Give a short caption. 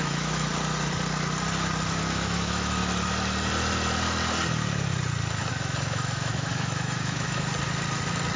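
Small motorcycle engine running steadily at low speed on a rough dirt road.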